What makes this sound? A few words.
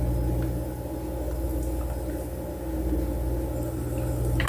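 handling noise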